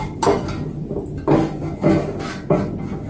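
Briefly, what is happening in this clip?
Pastry brush spreading melted butter over the inside of a loaf pan: soft brushing scrapes with a few light, irregular knocks as the brush is dipped and worked.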